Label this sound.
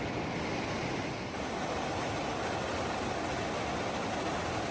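river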